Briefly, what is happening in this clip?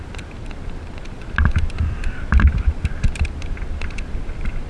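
Mountain bike rolling fast down a gravel trail: tyres crunching over loose stones, with the bike rattling and knocking as it jolts over bumps.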